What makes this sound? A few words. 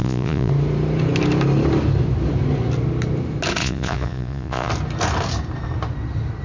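syringes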